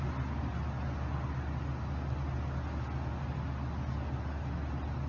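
A motor running steadily: an even, loud low rumble with a hiss above it.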